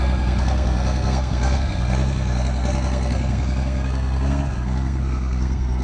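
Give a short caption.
Ford tandem-axle grain truck's engine running as the truck drives slowly across a yard.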